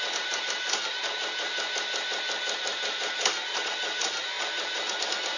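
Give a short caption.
Sharp XE-A107 cash register's built-in receipt printer printing a long X (flash) report: a steady mechanical whirr with fine rapid clicking, going on without a break.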